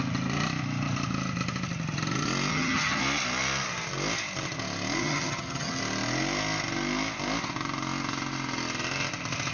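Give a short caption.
Trial motorcycle engines running through the whole stretch, the pitch rising and falling as the throttle is blipped on steep climbs, with some clatter.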